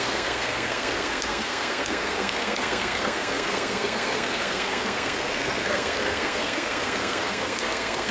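Shallow river running over rocks, a steady rushing babble of water. A few light clicks sound over it.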